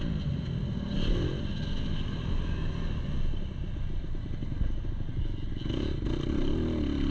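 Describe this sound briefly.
2019 Kawasaki KX250's single-cylinder four-stroke engine, heard from on the bike, revving up and dropping back again and again as it is ridden hard over a motocross track, with clattering knocks from the bike over the bumps.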